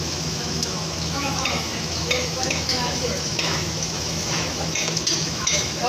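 A ladle stirring soup in a rice cooker's metal inner pot, with a scatter of light clinks and knocks against the pot, over a steady low hum.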